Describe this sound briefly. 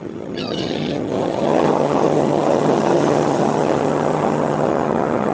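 Ocean waves rushing in and washing back in slow swells, with a few short bird calls over them.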